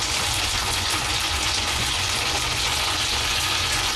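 Meatball skewers brushed with margarine and a sweet-spicy sauce glaze sizzling steadily on a hot ridged nonstick grill pan over low heat, with a fine crackle.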